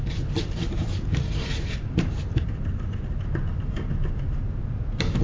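Paintbrush strokes scratching and tapping on the painting surface: a quick run of short scratchy strokes, then a quieter stretch, with a few more near the end.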